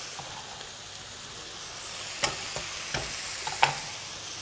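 Food sizzling steadily as it fries in oil in a black wok, with chopped coriander and chillies just added on top. Three sharp knocks come in the second half.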